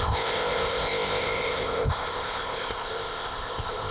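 Goulds water pump running steadily with a hum, with a hiss of water flowing through the plumbing, and a few light clicks.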